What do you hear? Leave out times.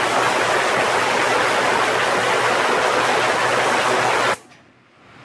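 Industrial ultrasonic cleaning tank running.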